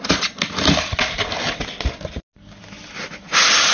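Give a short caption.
Cardboard packaging being handled and opened: a string of short knocks, taps and rubs.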